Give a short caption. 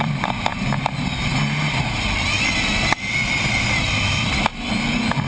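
Rally car's engine heard from on board during a timed run, revving up and easing off over and over, its pitch climbing and falling with the gear changes and a few brief dips in loudness.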